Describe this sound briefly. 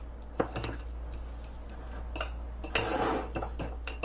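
Metal fork stirring mashed avocado in a ceramic bowl, with irregular scrapes and clinks as the fork hits the bowl.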